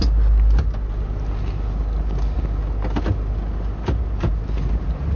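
Jeep Wrangler JK Unlimited's 2.8-litre turbo-diesel engine idling, heard from inside the cabin, with a handful of sharp clicks over it.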